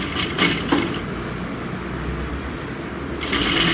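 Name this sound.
sewing machine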